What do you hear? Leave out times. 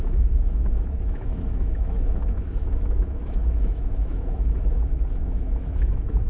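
Jeep Wrangler driving up a snowy off-road trail: a steady low rumble of engine and tyres, with scattered light clicks and rattles.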